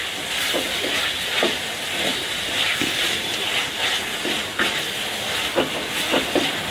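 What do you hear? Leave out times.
Small onions and tomatoes sizzling in sesame oil in an earthenware pot.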